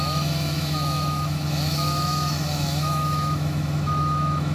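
Compact ride-on loader's engine running steadily while its reversing alarm beeps five times, about one beep a second, with a wavering whine under the first few beeps.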